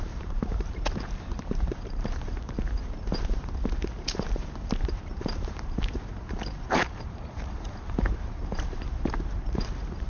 Maribor, Slovenia - Rhytmic walk out of the city
An excerpt of a lengthy walk out of the city, with a lot of bags on the shoulders causing interesting rhythmic patterns.
15 August 2012